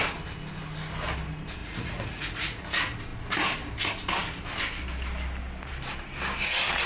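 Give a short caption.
Kittens' claws scratching and scrabbling on cardboard as they climb the box, a scatter of short scrapes and ticks.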